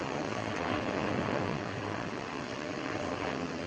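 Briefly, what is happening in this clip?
Boeing 777-300ER jet airliner passing overhead on approach with its landing gear down: a steady, continuous jet engine rumble.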